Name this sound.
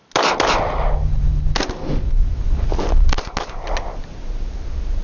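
rifle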